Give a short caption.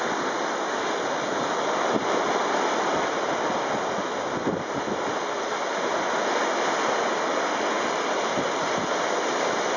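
Steady wash of small waves breaking on a pebble beach, mixed with wind rumbling on the microphone.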